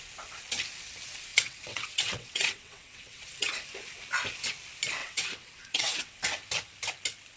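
A utensil stirring food in a frying pan, with irregular scrapes and knocks against the pan over a faint sizzle.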